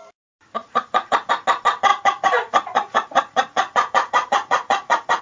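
A hen clucking in a fast, even run of short clucks, about five a second, ending in a louder call that rises in pitch: a hen's cackle.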